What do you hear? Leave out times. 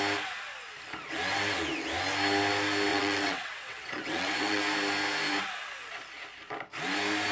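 Rotary hammer in drill mode, no hammering, turning a 1/4-inch carbide masonry bit into hard porcelain tile kept wet with water.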